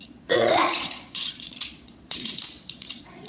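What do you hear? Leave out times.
Plastic toy robots being handled and clicked through their moving parts.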